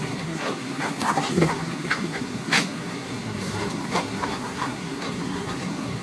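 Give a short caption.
Two dogs, a black dog and a small puppy, play-wrestling on a cushioned dog bed: panting and scuffling, with short clicks scattered irregularly through it.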